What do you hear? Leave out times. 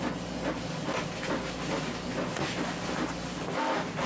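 Canon PIXMA MG7170 inkjet multifunction printer running a copy job: a steady hum with a regular series of mechanical clicks as the sheet is fed out.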